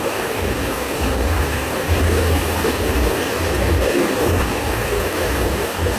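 Steady rush of flowing river water, with a low rumble coming and going underneath.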